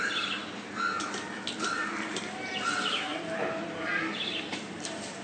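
Rice and prawn curry being squished and mixed by hand on a steel plate, with soft clicks, while birds chirp in the background in short calls repeated every half second to a second.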